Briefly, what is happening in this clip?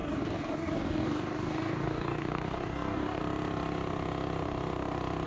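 Mini bike's small engine running while being ridden, its pitch rising and falling with the throttle.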